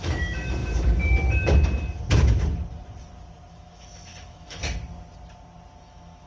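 A stopped electric train's sliding passenger doors closing: a rumbling slide with a few short high tones, ending in a loud thud about two seconds in. A lighter knock follows about four and a half seconds in.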